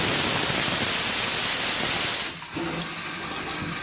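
Pakoras (gram-flour fritters) deep-frying in hot oil, a loud steady sizzle that cuts off abruptly about two and a half seconds in, leaving a quieter hiss.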